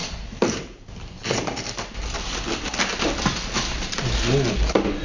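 Cardboard box and the packaging inside it being handled as things are pulled out: rustling and scraping with several sharp knocks.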